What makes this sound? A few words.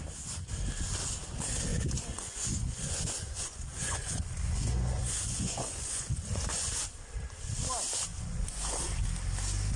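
ATV engine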